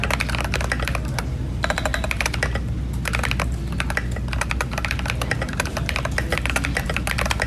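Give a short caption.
Continuous typing on a Canoe mechanical keyboard with Holy Panda tactile switches and SA keycaps on its stock plate: a rapid, uneven clatter of keystrokes. A steady low hum runs underneath.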